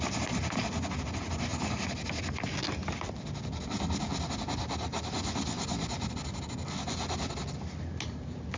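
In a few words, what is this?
crayon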